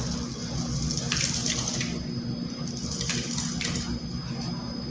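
Uncooked rice poured from a plastic tub into a glass jar of layered grains: a faint hiss of grains trickling in, in a few short spurts, with light ticks of grains against the glass.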